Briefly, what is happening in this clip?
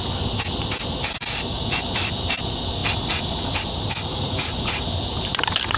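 Aerosol spray-paint can sprayed through a stencil in about a dozen short hissing bursts, over a steady background of insects.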